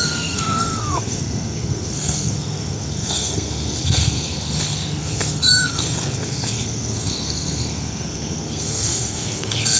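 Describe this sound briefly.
Young kittens meowing.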